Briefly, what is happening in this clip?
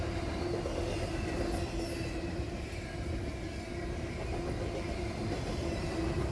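Double-stack intermodal well cars rolling past at about 50 mph: a steady heavy rumble of steel wheels on rail with clacking and thin, shifting wheel squeals.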